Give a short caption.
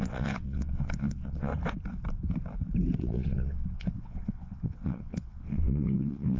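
Muffled underwater sound from a camera held under the sea surface: water moving and gurgling around the camera housing, with irregular sharp clicks and knocks.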